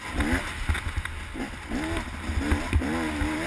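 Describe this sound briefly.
Enduro dirt bike's engine revving up and falling back again and again as it is ridden over a rough trail, with short lulls when the throttle closes. Wind buffeting and knocks from the bumps on the bike-mounted microphone run underneath.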